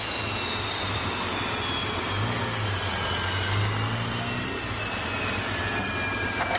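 Modified pulling tractor stopped at the end of its run, its engine and drivetrain winding down: a high whine falls slowly and steadily in pitch over a low steady drone.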